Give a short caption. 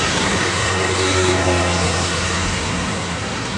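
Steady highway traffic passing close by: the engines of auto-rickshaws, motorcycles, cars and a tanker lorry rise and fade as each goes past.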